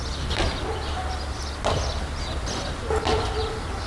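Three sharp knocks, about a second and a quarter apart, over faint high chirping.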